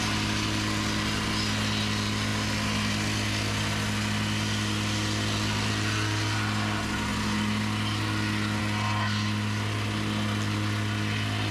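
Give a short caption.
Compactor running steadily with an even, low hum as it compacts the driveway's gravel base.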